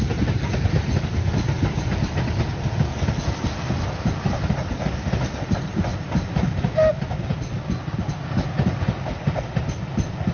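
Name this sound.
train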